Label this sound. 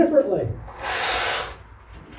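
spray foam gun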